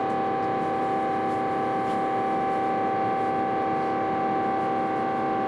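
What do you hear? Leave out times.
Airbus A350's Rolls-Royce Trent XWB turbofan engines in the climb after takeoff, heard inside the cabin: a loud steady drone carrying a strong, unchanging whine of fan tones.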